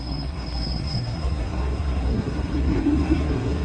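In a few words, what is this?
train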